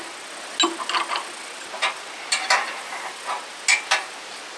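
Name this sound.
metal tools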